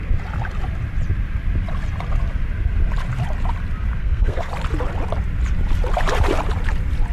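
Bare feet wading through shallow water, with irregular splashes that grow louder from about two and a half seconds in and are loudest about five and a half seconds in.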